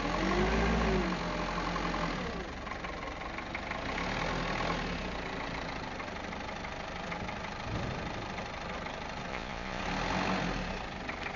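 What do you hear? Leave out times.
Forklift engine revving up and down several times while it works a bale clamp.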